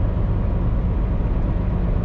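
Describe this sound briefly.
Inside the cab of a heavy truck loaded with about ten tonnes, cruising on the expressway: a steady low diesel engine drone with tyre and road noise.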